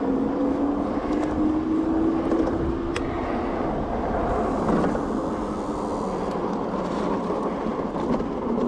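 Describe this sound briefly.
Wind buffeting the microphone and tyre noise from a Juiced Scrambler electric bike ridden at speed.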